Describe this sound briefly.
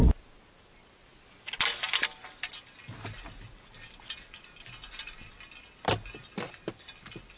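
Wind buffeting a boat-mounted action camera's microphone, with choppy water slapping and splashing against the small boat's hull in uneven surges.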